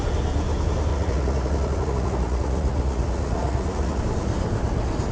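Royal Enfield Classic 350's single-cylinder engine idling steadily.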